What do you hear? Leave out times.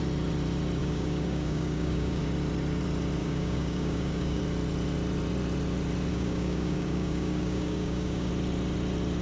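An engine running steadily at an even speed.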